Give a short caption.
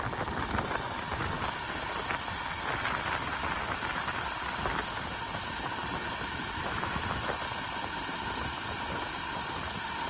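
A sign truck's engine idling steadily.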